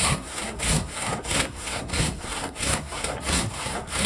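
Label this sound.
hand saw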